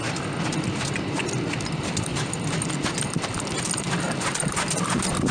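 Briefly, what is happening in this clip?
Hoofbeats of a ridden horse on a sandy arena.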